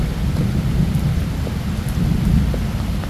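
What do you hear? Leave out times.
Steady rain hissing.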